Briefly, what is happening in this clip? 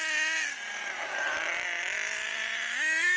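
HPI Savage X monster truck's F4.6 nitro engine, a small two-stroke glow engine, revving up and down over and over as the truck is driven in short bursts of throttle, dropping back briefly between them. The engine is being broken in, kept mostly off wide-open throttle.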